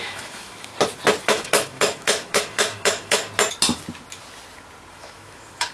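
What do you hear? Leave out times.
A tool striking at a dirt bike's rear axle to take off the back wheel.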